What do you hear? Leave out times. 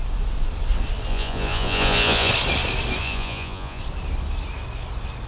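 Arrma Typhon 1/8 buggy's brushless electric motor whining at full speed on a 4S battery as the car passes.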